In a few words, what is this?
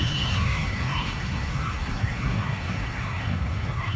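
seagull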